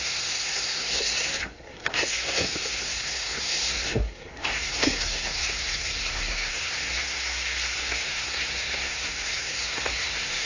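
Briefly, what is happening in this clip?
Water from a salon shampoo-basin sprayer running steadily onto hair and into the basin during a rinse.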